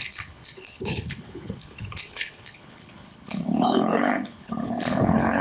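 Street traffic heard from a moving bicycle: a run of sharp clicks and rattles through the first half, then twice a low pitched drone in the second half, like a nearby vehicle engine.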